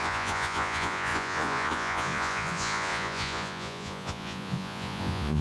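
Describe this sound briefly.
Audience applauding.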